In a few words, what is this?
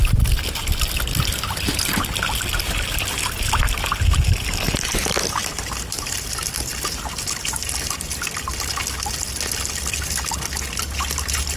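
water trickle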